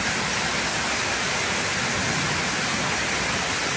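Torrential thunderstorm rain falling in a steady, unbroken rush.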